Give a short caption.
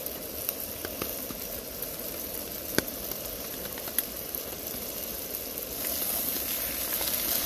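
Steak and chicken breast frying in oil in a pan.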